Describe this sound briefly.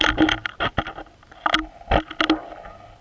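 GoPro in its waterproof housing being handled and dropped through a hole in the ice.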